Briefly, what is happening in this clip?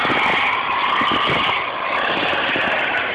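Diesel engine of a heavy articulated tractor running hard under load as it fords a deep river, with water churning around the wheels.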